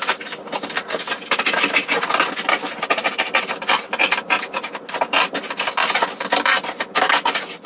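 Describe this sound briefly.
Scissors cutting through corrugated cardboard: a rapid, continuous run of crunching snips.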